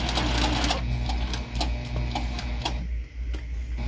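Electric domestic sewing machine stitching fabric: a steady motor hum with regular ticking. It stops briefly about three seconds in, then starts again near the end.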